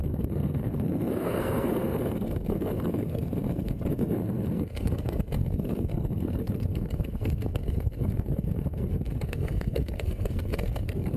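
Wind buffeting a GoPro's microphone during a descent under a parachute canopy: a loud, steady low rumble, with crackling from the camera being handled near the end.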